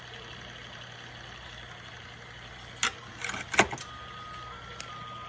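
Steady low hum and faint hiss from the ham radio setup, broken by a few sharp clicks around the middle and joined by a faint steady beep-like tone near the end, as the Echolink echo test is about to play the transmission back over the radio.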